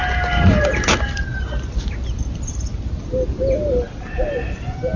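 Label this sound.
chicken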